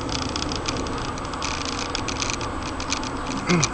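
Steady low rumble of a car's engine and tyres inside the cabin while driving, with scattered faint ticks. A short vocal sound comes near the end.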